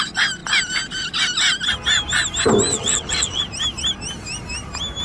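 Rapid, high bird chirping, several short rising-and-falling chirps a second, thinning out and growing fainter in the second half. A single sharp knock sounds about two and a half seconds in.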